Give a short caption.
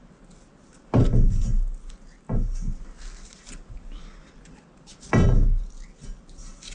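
Galvanized pipe and fittings being handled: about five sudden knocks.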